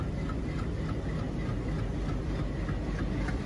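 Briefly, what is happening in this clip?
WDG3A ALCO diesel locomotives' 16-cylinder 251 engines running loud and steady with an even throb as they pull a train away from a standstill.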